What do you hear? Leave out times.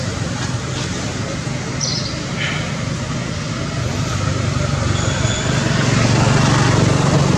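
An engine running steadily close by, like a motorbike or other road vehicle idling, with a low even hum.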